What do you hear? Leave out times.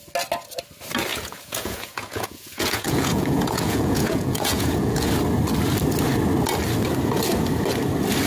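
A steel spoon scrapes and clinks against a steel bowl and metal pot as thick masala paste is scraped onto boiled crabs.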